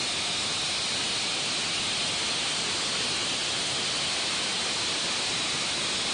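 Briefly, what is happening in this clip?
Rebuilt West Country class steam locomotive 34027 Taw Valley blowing off steam: a loud, steady hiss from its open cylinder drain cocks and lifting safety valves.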